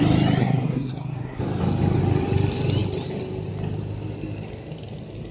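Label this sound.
vehicle engine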